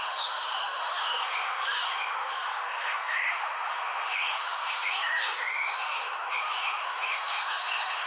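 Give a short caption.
Nature soundscape of many birds chirping and calling over a steady background hiss, with a continuous high insect trill like crickets.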